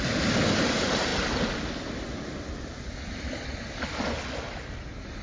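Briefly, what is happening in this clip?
Sea waves washing onto the shore.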